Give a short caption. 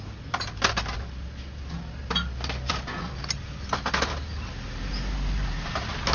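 Glass bottles clinking and knocking together as they are picked up and set down on a store shelf, in irregular sharp clinks.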